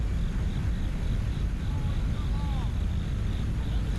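Wind buffeting the camera's microphone: a loud, steady, low rumble. A faint short call is heard about two seconds in.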